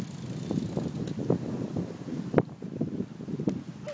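A child's Redline Pitboss BMX bike rolling over rough concrete: a steady low rumble of the tyres, with scattered irregular ticks and knocks, the sharpest one a little past halfway. Wind buffets the microphone.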